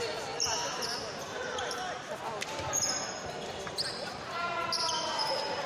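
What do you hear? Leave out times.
Players' voices echoing in an indoor basketball hall.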